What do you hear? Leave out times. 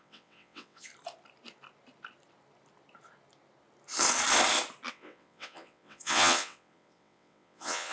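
A person chewing instant ramyun noodles with steady wet mouth clicks, broken by four loud slurps.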